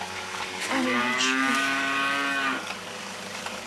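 A cow mooing once: a single long, steady call lasting nearly two seconds, starting about a second in.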